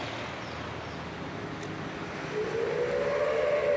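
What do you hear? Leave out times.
Roadside traffic noise.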